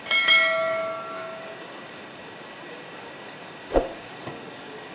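A metal part of the rack being unpacked is struck and clanks, then rings for about a second and a half before fading. A dull thump follows about four seconds in. Under both runs the steady hiss of heavy rain.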